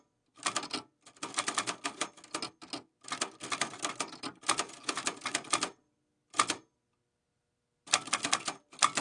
Sound effects > Objects / House appliances
Typewriter Typing 02
A foley recording of a vintage typewriter at medium distance of the microphone typing swiftly.
Una grabación de foley de una máquina de escribir vintage a distancia media del micrófono escribiendo rápidamente.
Bell, Ding, Foley, Keyboard, Keys, Mechanical, Old, Typewriter, Vintage